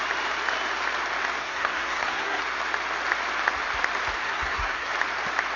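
Large arena crowd applauding steadily, with a few low thuds about three and a half to four and a half seconds in.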